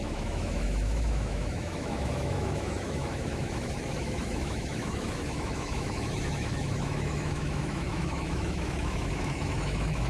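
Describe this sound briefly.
Double-decker bus engine running in a steady low rumble at the stop.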